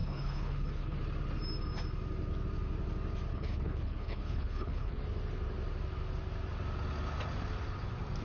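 Steady low rumble of outdoor background noise, with a louder, deeper rumble in the last second.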